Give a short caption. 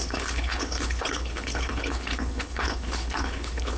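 Close-miked eating of a sotteok-sotteok skewer, sauce-coated rice cakes and sausage: biting and wet, sticky chewing with many small irregular mouth clicks. A steady low hum runs underneath.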